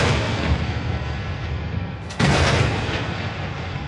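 Two heavy booming hits about two and a half seconds apart, each trailing off in a long rushing decay, over a steady low rumble.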